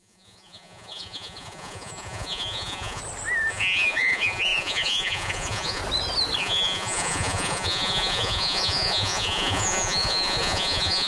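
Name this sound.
birds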